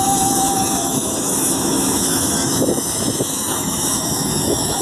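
Street traffic noise from passing trucks and cars, a steady rush of noise with a thin steady whine lasting about two seconds near the start.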